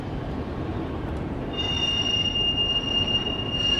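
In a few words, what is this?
train wheels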